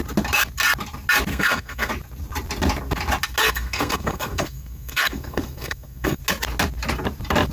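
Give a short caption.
Irregular small metal clicks, taps and scrapes as an Allen key loosens the CPU heatsink bolts on a 2010 Mac Pro's dual-CPU tray and the heatsinks are worked loose and lifted off.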